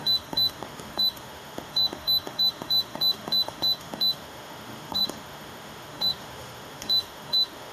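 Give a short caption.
Handheld iCarsoft i930 diagnostic scanner beeping at each key press as its arrow button scrolls through the menu.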